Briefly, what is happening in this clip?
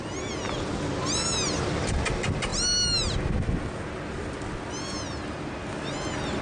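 Young kittens fussing with about seven short, high-pitched mews, each rising and falling in pitch.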